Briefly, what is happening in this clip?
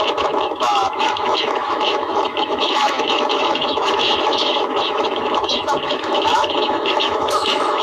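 Indistinct voices over a steady, even drone.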